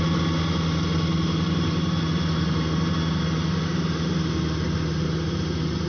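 Diesel engine of rice-harvesting machinery, a tracked rice carrier or the combine harvester working alongside it, running steadily at an even speed.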